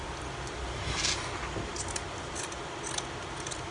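Scissors snipping through two layers of T-shirt fabric: a faint string of short, separate cuts.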